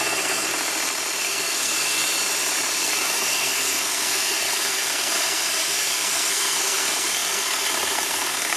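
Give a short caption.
Three vintage Singer sewing machines running at once: a 1951 Featherweight 221, a 1962 328K and a 1961 500A Rocketeer. Their motors and stitching mechanisms make a steady combined whir.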